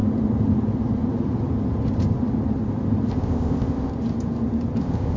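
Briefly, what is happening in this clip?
Car engine and road noise heard from inside the cabin, running at a steady, unchanging pitch with no revving: a car cruising at an even, gentle pace.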